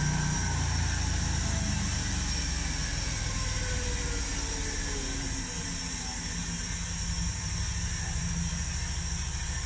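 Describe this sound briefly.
Large band sawmill running with a steady machine hum.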